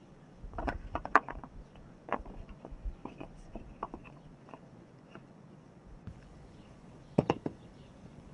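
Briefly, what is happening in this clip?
Split firewood pieces knocking together as they are picked up off a pile and dropped into a sack: a string of sharp wooden clacks at uneven intervals.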